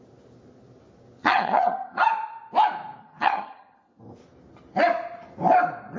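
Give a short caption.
Young Rottweiler puppy barking at the vacuum cleaner.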